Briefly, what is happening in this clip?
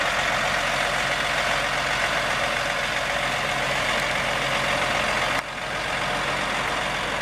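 Caterpillar C12 diesel engine of a 2000 Peterbilt 377 semi tractor running as the truck is driven, its pitch rising a few times as it pulls.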